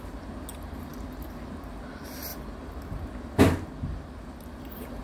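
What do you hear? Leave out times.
Instant noodles slurped quietly from a paper cup.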